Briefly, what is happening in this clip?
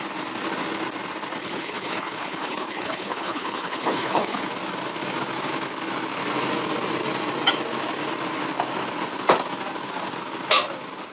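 Beef brisket, potato and tomato stew simmering under a glass lid in a frying pan on a gas burner: a steady bubbling hiss.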